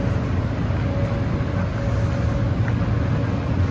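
Steady low outdoor background rumble with a faint constant hum running through it.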